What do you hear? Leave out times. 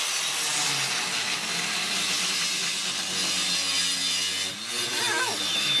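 Angle grinder cutting through steel roll-cage tubing: a loud, steady grinding hiss over the motor's whine.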